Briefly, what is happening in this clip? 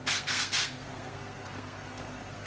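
Air-ride suspension valves hissing in short, sharp bursts, about a dozen in quick clusters, as the switches are flicked to let air into and out of the bags. Underneath, the bus's Ford FE big-block V8 idles steadily.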